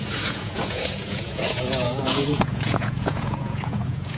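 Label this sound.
rustling leaves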